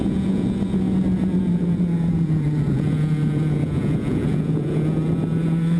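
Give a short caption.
Club 100 racing kart's engine heard onboard at racing speed.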